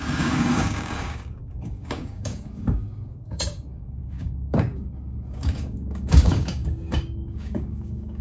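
Knocks and clanks of a manual lever-type bead breaker, its steel arm and shoe working against a motorcycle tire and its stand as the tire bead is pushed free of the rim. A scraping rush in the first second and a half, then scattered sharp knocks, the loudest about six and a half seconds in.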